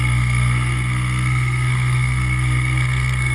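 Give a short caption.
Microlight trike's engine and propeller running loud and steady.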